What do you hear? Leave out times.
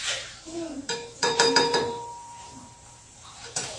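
Nylon slotted spatula knocking and scraping against a stainless steel frying pan of oil while tortillas are worked and lifted out.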